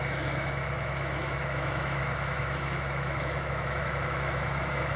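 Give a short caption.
Tractor's diesel engine running steadily under load while it pulls a tillage implement across the field, growing gradually louder as it comes closer.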